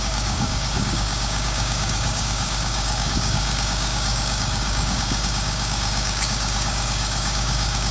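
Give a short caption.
0.7 m³ Caterpillar excavator's diesel engine idling steadily, with a few faint knocks along the way.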